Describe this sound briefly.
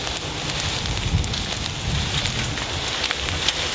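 Footsteps crunching through dry fallen leaves, with a metal ladder tree stand rattling and clanking as it is wheeled and dragged along.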